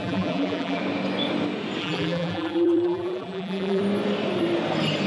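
Motor hum of radio-controlled model machinery as a model log crane works its grapple, with a tone that rises slowly in pitch midway through, over a steady background noise.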